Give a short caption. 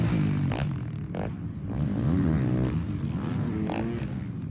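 Motocross dirt-bike engines revving on a track, pitch rising and falling again and again as the riders open and close the throttle over the jumps.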